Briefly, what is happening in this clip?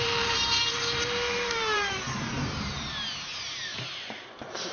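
Handheld rotary tool running at a steady high whine while a small drill bit bores through a resin moulding.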